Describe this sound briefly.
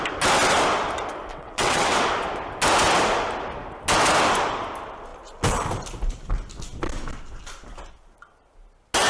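Gunfire.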